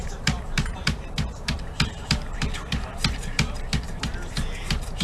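Computer keyboard tapped in a steady run of sharp clicks, about three to four a second.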